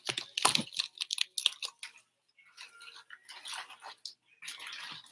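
Crinkly plastic packaging rustling and crackling in quick, irregular crackles as wrapped items are handled and moved around in a box.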